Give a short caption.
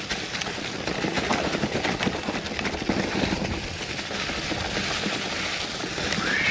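Mountain bike rolling down a steep, leaf-covered dirt trail: a steady crunch and rumble of the tyres over leaves and ground, with rapid rattles and clicks from the bike.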